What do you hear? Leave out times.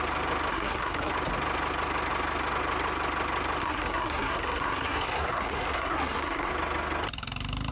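Motor noise of a homemade mini tractor running steadily with a low hum.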